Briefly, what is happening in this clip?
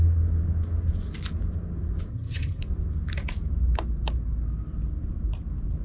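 Eurasian tree sparrows pecking at birdseed in plastic feeding trays.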